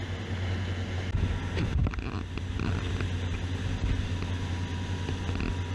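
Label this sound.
boat engine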